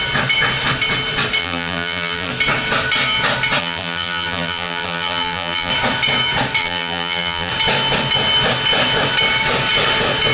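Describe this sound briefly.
Western Maryland Scenic Railroad No. 1309, a Baldwin 2-6-6-2 articulated steam locomotive, approaching under power: rapid, steady exhaust chuffs over hissing steam, growing louder as it draws near.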